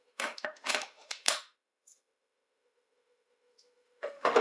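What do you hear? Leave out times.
Small metal tools and watch parts clicking, clinking and scraping as a chronograph movement is taken apart.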